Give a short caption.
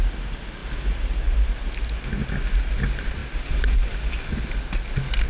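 Skis sliding and scraping over packed snow on a downhill run, with a steady low wind rumble on the microphone.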